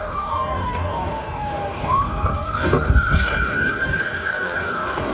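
An emergency-vehicle siren wailing: a slow tone that slides down for about three seconds, then swings back up and holds high. A few low thumps sound about two and a half to three seconds in.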